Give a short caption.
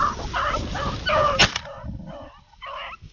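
Several rabbit-hunting dogs barking together on a rabbit's trail.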